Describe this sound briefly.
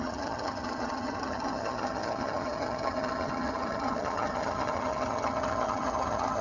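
HO-scale model diesel locomotive with a DCC sound decoder playing a steady diesel engine sound, along with the whir of its small motor and gears, as it creeps off the turntable bridge onto the track. The engine sound runs on without cutting out.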